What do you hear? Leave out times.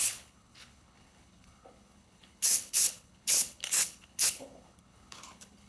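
Aerosol can of Rust-Oleum primer spraying in short hissing bursts, mostly in quick runs of three to five.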